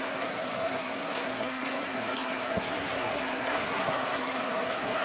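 Steady hiss of the running hot-water line, with a low hum and a higher steady tone under it and a few faint ticks.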